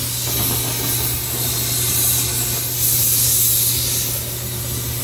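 Oxy-fuel cutting torch flame hissing steadily as it is played around a steel ring gear, heating the gear so it expands for a shrink fit. The hiss swells and eases as the flame moves around the ring.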